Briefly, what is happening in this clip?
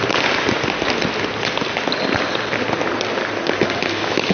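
Several children dribbling soccer balls on an indoor gym floor: a scatter of irregular taps from ball touches and quick footsteps.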